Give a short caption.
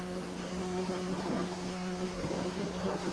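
A motorboat's engine running at a steady speed with a constant hum, under the rush of wind and water.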